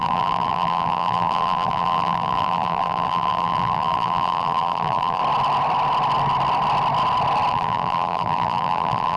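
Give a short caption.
Car driving steadily at cruising speed, heard from inside: constant engine and road noise with a steady high hum over the low engine note.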